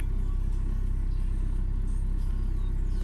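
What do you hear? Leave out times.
A steady low rumble with faint high chirps here and there.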